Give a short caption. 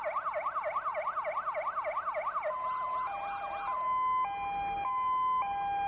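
Fire engine sirens sounding continuously while the vehicles stand parked.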